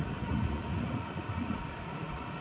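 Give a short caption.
Underwater noise picked up by a submerged camera: an irregular low rumble of moving water, with a faint steady hum throughout.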